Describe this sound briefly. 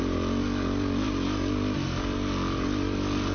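Race quad's engine revving hard, its pitch rising and falling again and again as the throttle opens and closes.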